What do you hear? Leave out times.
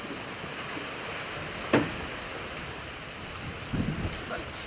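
Steady outdoor background hiss.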